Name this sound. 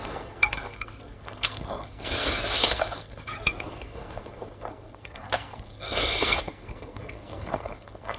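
noodle slurping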